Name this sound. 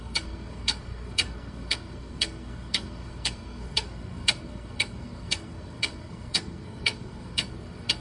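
ticking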